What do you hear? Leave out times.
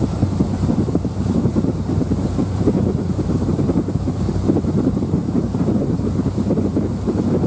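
Wind buffeting the microphone on the deck of a moving JR Miyajima ferry, over the ferry's steady low engine drone and the rush of water from its wake along the hull.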